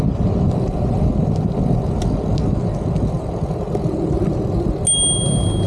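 Steady wind and road rumble from riding along a paved path. About five seconds in, a bicycle bell is rung once and its high ring hangs on.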